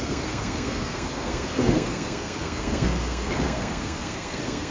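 Floodwater churning and splashing around the wheels of a goods train rolling slowly through water over the track: a steady noisy wash, with two dull thumps about two and three seconds in.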